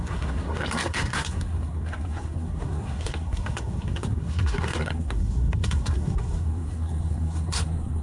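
Nylon tent rain fly rustling as it is handled and lifted, with scattered small clicks and a couple of dull thumps over a steady low background rumble.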